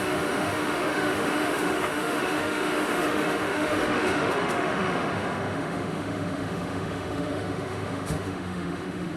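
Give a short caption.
Old metal-turning lathe running with a steady hum and gear whine while a steel V-groove wheel turns in its chuck.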